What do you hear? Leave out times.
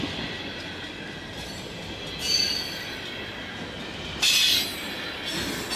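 Freight train cars rolling past close by: a steady rumble and clatter of steel wheels on the rails. Brief high-pitched wheel squeals come a few times.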